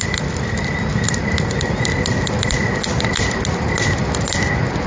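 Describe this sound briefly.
Wood campfire in a metal fire ring crackling.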